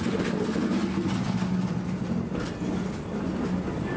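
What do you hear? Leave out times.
Railway locomotive running, a loud steady low drone.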